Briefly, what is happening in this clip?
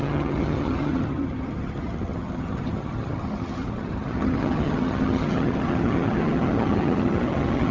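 Front-load garbage truck's engine running as it maneuvers slowly, its pitch rising and falling.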